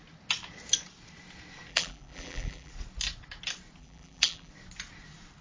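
A handful of short, sharp metal clicks and clinks at uneven intervals from a socket and beam-style torque wrench working the heel shifter's mounting bolt as it is tightened to about 10 foot-pounds.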